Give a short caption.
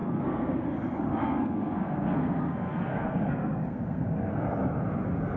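Jet aircraft engines running.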